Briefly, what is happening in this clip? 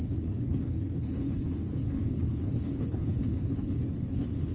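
Steady in-flight cabin noise of a Boeing 777-200ER airliner: an even, low rumble of engines and airflow with no change in level.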